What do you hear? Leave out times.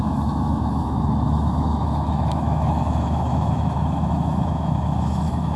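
Maxxi NDR85 rice combine harvester's engine running steadily under working load, a continuous low drone with no change in pitch.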